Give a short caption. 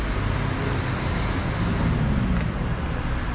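City street traffic.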